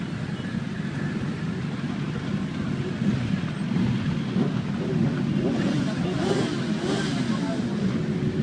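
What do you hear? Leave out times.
Many motorcycle engines running as a column of bikes rolls past at walking pace, throttles blipped so the revs rise and fall again and again, overlapping one another.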